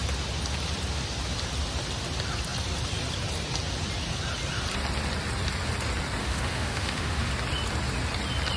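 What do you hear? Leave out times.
Steady rain falling on river water and wet rocks, an even hiss of drops.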